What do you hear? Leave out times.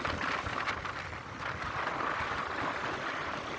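Motorcycle engine running steadily while riding at road speed, under a constant rush of wind noise.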